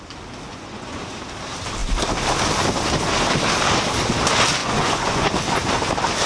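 Strong wind buffeting the fabric of an inflatable camping shelter, a steady rushing with repeated sharp flaps and snaps of the fabric in the gusts. It fades up over the first two seconds and then stays loud.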